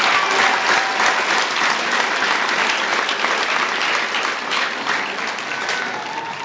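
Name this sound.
crowd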